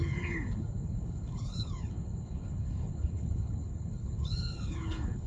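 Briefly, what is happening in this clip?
Young kittens mewing.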